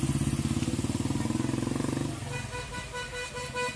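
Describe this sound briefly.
A motorcycle engine passes close by with a fast-pulsing exhaust.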